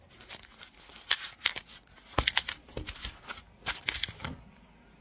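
Handling noise from a phone held and moved by hand close to its microphone: irregular soft clicks, taps and rustles that stop about four and a half seconds in.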